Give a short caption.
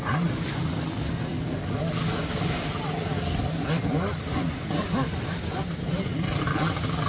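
Jet ski engine running and revving up and down as the rider turns and sprays across the water.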